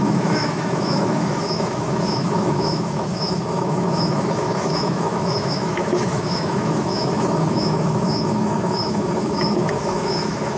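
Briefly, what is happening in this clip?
Wild insects singing.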